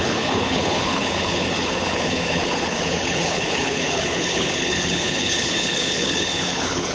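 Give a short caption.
São Paulo Metro train running along an underground station platform.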